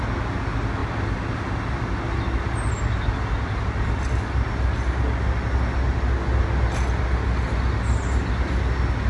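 Diesel locomotive engine running with a steady deep drone, growing a little louder about halfway through.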